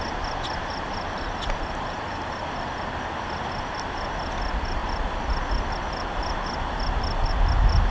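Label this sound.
insect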